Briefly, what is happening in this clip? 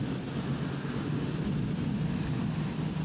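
Rolling thunder.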